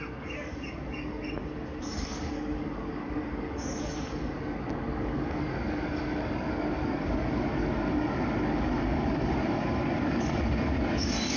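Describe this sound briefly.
Electric-locomotive-hauled express passenger train running in past the platform.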